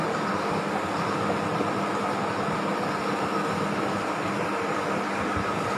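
A steady mechanical hum with a rushing noise, unchanging throughout, with a few faint steady tones in it.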